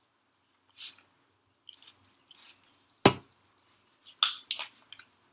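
Pump spray bottle of leave-in conditioner spritzed in three short hisses, followed by a sharp knock about halfway through and a couple of lighter knocks as the bottle is handled.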